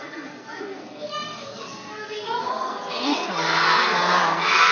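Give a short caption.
A crowd of young children shouting and cheering together.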